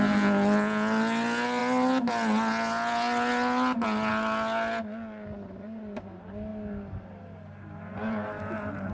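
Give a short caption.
Rally car engines at hard throttle, one car after another, the engine note climbing and dropping again and again as the cars accelerate and shift gear.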